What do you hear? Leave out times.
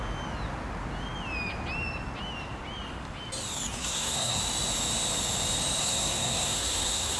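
Birds chirp briefly.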